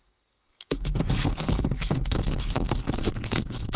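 Microphone handling noise from a headset being put on: a dense run of rustling, scraping and knocking right against the mic, starting suddenly about a second in after near silence.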